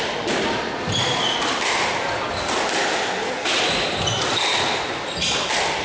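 Squash rally: the rubber ball cracking off rackets and thudding against the court walls, about once a second, with short high squeaks of shoes on the wooden floor between the shots.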